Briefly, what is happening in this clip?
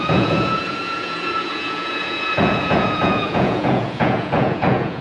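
Corded electric hand drill boring through thin galvanized iron sheet: the motor whine rises as it spins up and falls away as the trigger is released, over a rapid rattling of the bit in the metal.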